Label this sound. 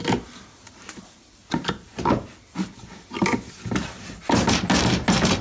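hammer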